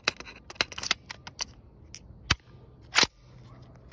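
Metallic clicks and clacks of a bufferless 9mm AR-pattern carbine being worked by hand to clear a failure to feed: the magazine and action are handled, with a sharp clack about two and a half seconds in and a louder crack about three seconds in.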